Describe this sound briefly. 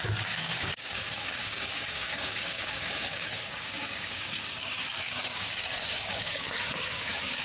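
Pork and potato pieces frying in oil in a turmeric curry base, a steady sizzle with scattered scrapes and knocks of a spoon stirring them in the pan.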